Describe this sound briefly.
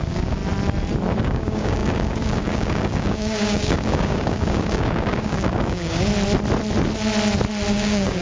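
DJI Phantom 2 quadcopter's motors and propellers humming in flight, heard from the camera mounted on the drone.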